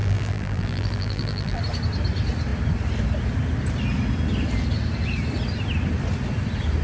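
Outdoor lakeside ambience: a steady low rumble of wind on the microphone, with scattered bird chirps and a short rapid trill about half a second in.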